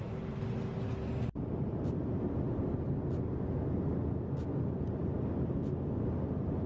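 Airliner cabin noise in flight: a steady, loud rush of engine and airflow, heaviest in the low end. About one and a half seconds in, the sound cuts out for an instant and resumes. After that, faint ticks recur about every second and a quarter.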